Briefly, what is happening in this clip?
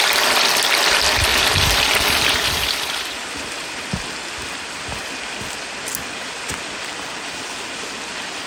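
Beef cubes frying in hot oil in a wok.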